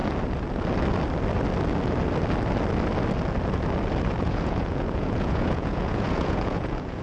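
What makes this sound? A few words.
wind noise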